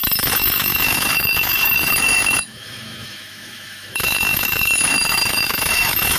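Blunt axe being sharpened on a UTEL combined bench grinder-sharpener: the steel against the spinning wheel gives a harsh, grating hiss with a steady high ring over it. About two and a half seconds in, the grinding drops away for about a second and a half as the blade comes off the wheel, then starts again.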